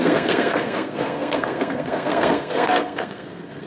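Crinkling and rustling of a shiny plastic tote bag and packaging being pulled out of a cardboard box, in irregular crackles that die down in the last second.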